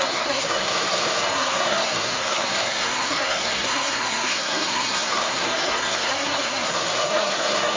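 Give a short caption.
A 1986 Case 680K backhoe's diesel engine idling steadily.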